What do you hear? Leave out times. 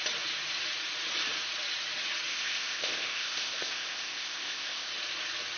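Chunks of taro sizzling in hot oil and masala in a kadai.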